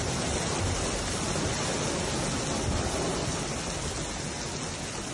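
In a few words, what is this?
rain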